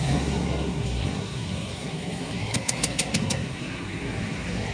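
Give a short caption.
A motor vehicle's engine going by on the road.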